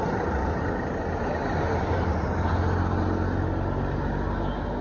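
Road traffic: the engine rumble of passing motor vehicles, swelling about two to three seconds in and easing off near the end.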